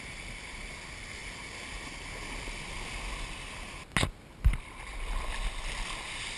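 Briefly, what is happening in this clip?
Kiteboard planing across the water: a steady rush of water and spray under the board, with wind on the camera.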